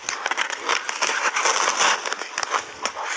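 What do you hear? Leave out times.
Close-up crunching and chewing of a slab of ice coated in matcha milk powder: a dense run of sharp, irregular crackles and crunches as the ice breaks between the teeth.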